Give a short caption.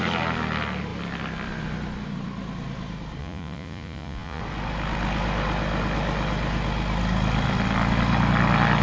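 Cessna T206H Turbo Stationair amphibian's turbocharged six-cylinder engine and propeller running on the ground: a steady hum made of several even tones.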